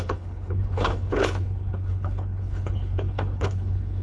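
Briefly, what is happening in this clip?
Scattered light clicks and knocks as the window frame of a Mercedes G-Wagon door is worked loose and pulled out of the door, over a steady low hum.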